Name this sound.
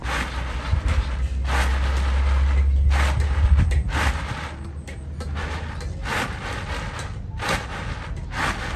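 winnowing tray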